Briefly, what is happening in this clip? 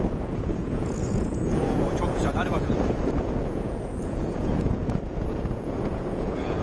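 Wind buffeting the microphone: a steady, loud, low rumble.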